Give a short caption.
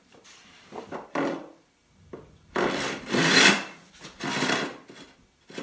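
Handsaw resawing a walnut board along its grain: long push-and-pull strokes rasping through the wood in a steady rhythm.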